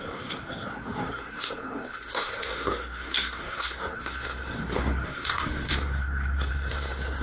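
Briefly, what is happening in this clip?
Close-miked chewing of duck curry and rice eaten by hand, with many sharp, irregular crunches and mouth clicks.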